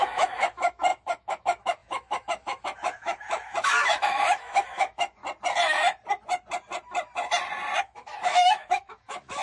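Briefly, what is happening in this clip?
Gamefowl chickens clucking in quick, repeated notes, with roosters crowing at intervals.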